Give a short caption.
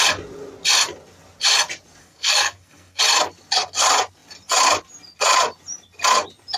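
Cranked bowl-turning hook cutting the inside face of a small cherrywood bowl on a pole lathe.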